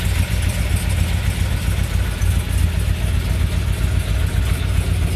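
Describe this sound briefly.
1967 Chevrolet Chevelle SS engine idling steadily.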